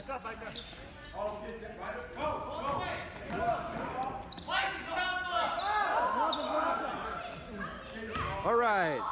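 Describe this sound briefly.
A basketball bouncing repeatedly on a hardwood gym floor, amid shouting voices that echo in the large hall.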